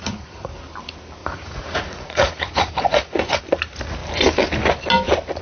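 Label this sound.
chewing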